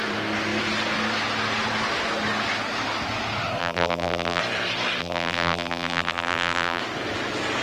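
Diesel race truck engines running hard as several trucks pass close by one after another; the engine note changes about three and a half seconds in as a different truck comes through.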